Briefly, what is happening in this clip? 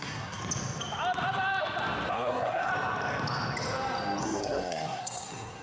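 Basketball game in an echoing sports hall: a ball bouncing on the hardwood court under players' voices calling out.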